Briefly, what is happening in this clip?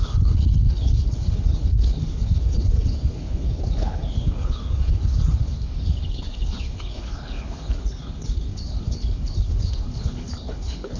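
Woodland birds chirping and singing throughout.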